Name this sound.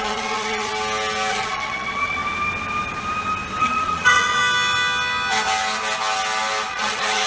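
fire truck horn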